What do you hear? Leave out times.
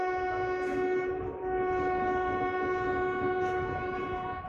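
Train horn sounding one long, steady blast over the rumble and clatter of the train's wheels as it rolls out.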